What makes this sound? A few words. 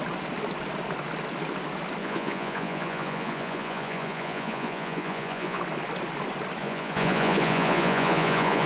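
waves and wind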